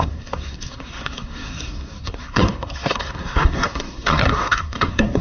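Hard plastic knocks and clicks as the Can-Am Maverick X3's front grill is handled: a few scattered taps, one sharp knock near the middle, and a quick run of clicks a second and a half later.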